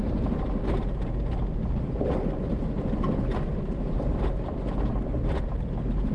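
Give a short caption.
Jeep driving slowly over a gravel trail bed, heard from inside the cab: a steady low engine and tyre drone with frequent small clicks and rattles from the gravel and the body.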